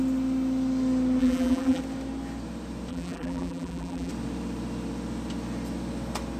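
Excavator's diesel engine and hydraulics running under load, heard from inside the cab: a loud, steady hum with a strong tone that cuts off about two seconds in, after which the machine drones on more quietly as the hanging drain cover is set down.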